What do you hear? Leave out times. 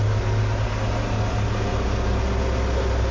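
Steady low mechanical hum of the glass-bottom boat's engine, heard from inside the hull.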